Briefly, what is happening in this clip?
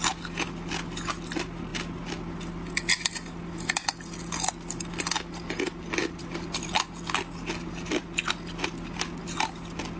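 Thin sheets of ice being bitten and chewed close to the microphone: a dense, continuous run of sharp crackling snaps and crunches. A steady low hum sits underneath.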